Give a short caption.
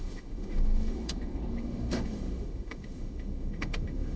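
Car driving along a street, heard from inside the cabin: a steady low rumble of road and engine noise.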